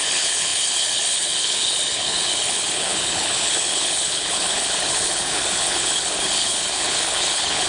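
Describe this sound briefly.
Eurocopter EC135 ambulance helicopter running on the ground: a steady, loud turbine whine over a rushing noise.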